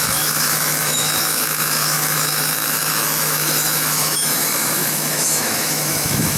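Electric dog grooming clipper with an 8.5 blade running steadily, buzzing as it is drawn through a small dog's coat. It stops about six seconds in with a brief knock.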